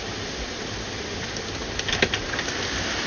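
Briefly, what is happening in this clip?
Steady rain falling.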